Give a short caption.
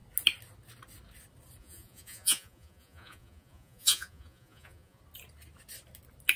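Mouth clicks and lip smacks while tasting Pixy Stix candy powder.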